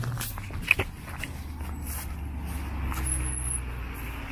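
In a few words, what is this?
road traffic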